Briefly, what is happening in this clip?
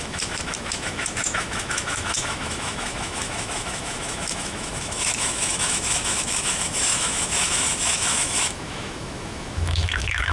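Metal mesh sieve of flour being tapped and shaken over a glass bowl: a quick run of sharp ticks.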